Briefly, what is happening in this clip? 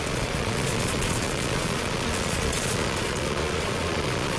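Dennis Trident double-decker bus heard from the upper deck. Its rear-mounted diesel engine hums at idle.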